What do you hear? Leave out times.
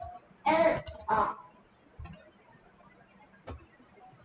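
Computer keyboard typing: scattered light key clicks.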